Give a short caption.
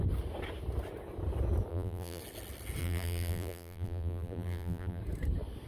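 Wind buffeting the microphone on an open boat, an uneven low rumble over choppy water, while an angler fights a fish on a bent rod.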